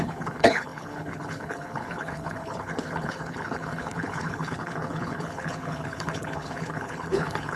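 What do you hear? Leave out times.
Coconut milk curry bubbling at a simmer in a pot, a dense fine crackle of bursting bubbles, over a steady low hum.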